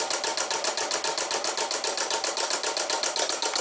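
Pulse motor built from microwave-oven parts running fast at 14 volts, its microswitch-switched coil pulsing the spinning magnet rotor. It makes a loud, rapid, even clicking clatter, and the bench is wobbling with it.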